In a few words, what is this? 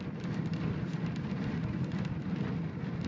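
wind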